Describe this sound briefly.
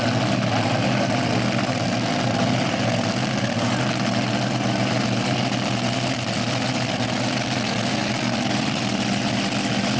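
Dragster's engine idling steadily.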